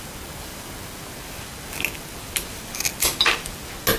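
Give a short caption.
Scissors snipping at a rose stem and its leaves: a run of about eight short, sharp snips.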